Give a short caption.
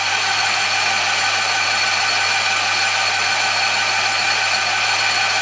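Metal lathe running steadily while turning an aluminium bar into a piston blank: a steady hum with a constant whine from the motor and gearing under the cut.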